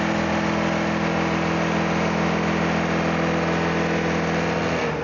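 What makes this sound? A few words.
diesel engine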